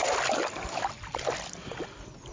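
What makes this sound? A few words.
water splashing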